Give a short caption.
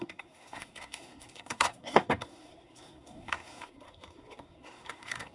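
Workbench handling noises: scattered clicks, taps and knocks of small parts and hand tools being picked up and set down.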